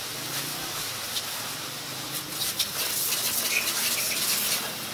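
Water spraying from a car-wash hose wand onto a car's open engine bay: a steady hiss of spray, with a few sharp ticks near the middle.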